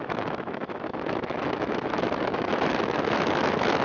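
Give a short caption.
Wind buffeting the camera microphone on a moving Honda ST1300 motorcycle, with road and engine noise underneath.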